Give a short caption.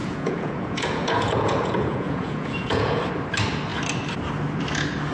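Light knocks and clicks of wooden parts being handled and fitted to a wooden workbench, a handful of separate taps spread through, against a low steady background.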